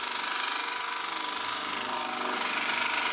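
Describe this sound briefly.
A dental model trimmer runs, its abrasive wheel grinding the edge of a gypsum stone cast of a dental arch.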